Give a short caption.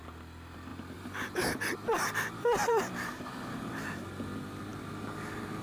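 Honda Grom's 125 cc single-cylinder engine running steadily at cruising speed, heard from the rider's helmet camera over light wind noise.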